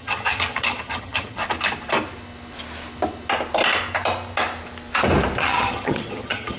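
Small metallic clicks and rattles of bolts, washers and a wrench being handled as two bolts are fitted back through a golf cart's front bumper into the frame. A louder scuffing thump comes about five seconds in.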